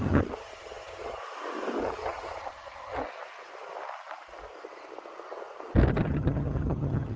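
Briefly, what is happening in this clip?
Road and wind noise of a moving city bus heard through its open side window, with the bus running at speed.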